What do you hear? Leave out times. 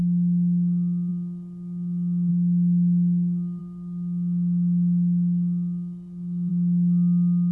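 Frosted crystal singing bowls ringing, dominated by one deep steady tone with a fainter higher overtone.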